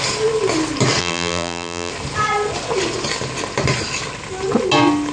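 Tomato sauce with chopped onions and garlic frying in oil in a stainless steel pot, sizzling steadily while a spoon stirs it. A few knocks of the spoon against the pot, the loudest about five seconds in.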